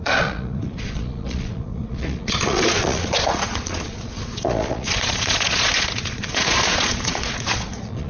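Plastic packaging bag crinkling as it is handled and pulled open, with a sharp tap just after the start and a longer stretch of crackling from about two and a half seconds in.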